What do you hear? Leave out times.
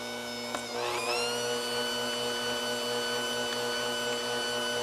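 Motor of a 400-watt Bosch Compact Kitchen Machine beating eggs and vanilla into creamed butter and sugar.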